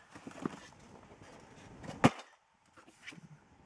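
Cardboard box and packing being handled: faint rustling and small knocks, with one sharp knock about two seconds in.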